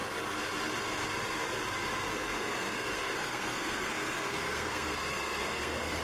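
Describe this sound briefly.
Handheld hair dryer running steadily, blowing air onto long hair.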